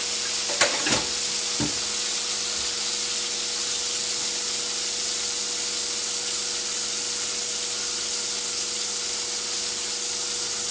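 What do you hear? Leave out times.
Onions and garlic sizzling as they fry in a pan, a steady hiss over a constant low hum.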